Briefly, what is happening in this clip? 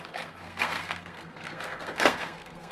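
Gift wrapping paper crinkling and tearing in irregular bursts as a dog tugs at a wrapped present.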